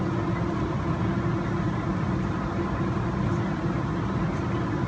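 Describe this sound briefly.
A steady low hum, like a fan or other machine running in the room, with faint irregular snips of body scissors cutting a foam tire insert.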